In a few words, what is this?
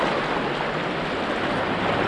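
ocean waves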